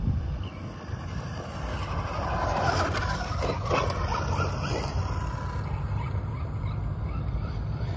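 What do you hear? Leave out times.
Steady wind noise on the microphone.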